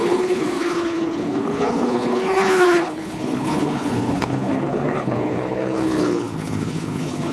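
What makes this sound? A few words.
motorcycle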